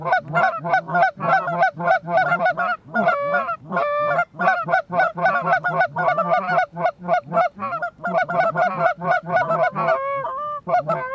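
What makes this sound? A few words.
goose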